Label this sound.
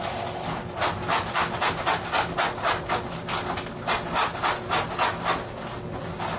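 scratching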